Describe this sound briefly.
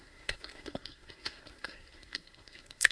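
Close-miked chewing and biting of crispy fried chicken.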